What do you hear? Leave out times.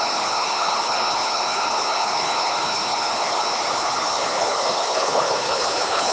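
Lockheed Martin F-22 Raptor's twin F119 afterburning turbofans during a low display pass: a steady jet rush with high whining tones.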